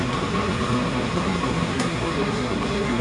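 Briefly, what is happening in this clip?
Steady hum and hiss of a running machine.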